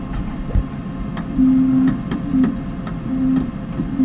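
Motorized chin rest of a visual field analyzer giving a low whir that starts and stops several times as it is adjusted, with a few light clicks in between.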